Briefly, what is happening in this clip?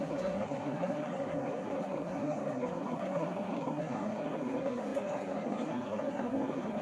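JCB 3DX backhoe loader's diesel engine running steadily while the backhoe digs and dumps soil, with an even, unchanging drone.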